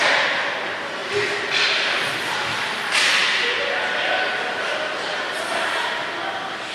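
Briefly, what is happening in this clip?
Ice hockey play in an echoing rink: a steady scraping hiss of skates on ice, broken by about five sharp cracks of sticks and puck.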